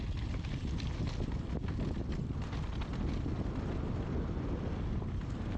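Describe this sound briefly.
Steady wind buffeting on the action camera's microphone from a fast downhill mountain bike descent, mixed with the tyres rolling over loose dry dirt and gravel.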